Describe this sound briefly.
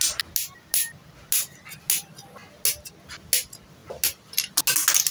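Hobby nippers snipping parts off a white plastic model-kit sprue, and the plastic parts clicking as they are handled and fitted together. The result is a run of many sharp, irregular clicks and snaps.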